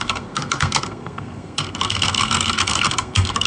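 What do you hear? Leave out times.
Fast two-handed typing on an ASUS ROG Strix Scope TKL mechanical keyboard with Cherry MX Red linear switches.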